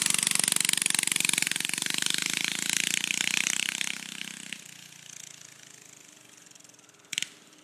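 Honda GX200 6.5 hp single-cylinder four-stroke engine on a Doodlebug minibike with a custom exhaust, running hard as the bike pulls away. The sound drops sharply about four and a half seconds in, then carries on fainter as the bike moves off into the distance.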